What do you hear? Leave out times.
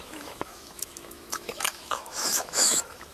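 Close-up eating sounds: a man biting and chewing on pieces of bone-in braised rooster, with many short clicks of the mouth and a few longer noisy stretches.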